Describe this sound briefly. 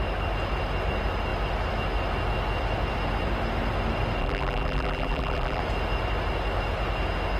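A consist of diesel-electric freight locomotives idling while waiting to depart: a steady low rumble with a thin, constant high whine.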